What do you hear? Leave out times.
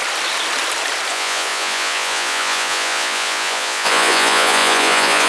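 Shallow river rushing over rocks and small rapids, a steady rush of water.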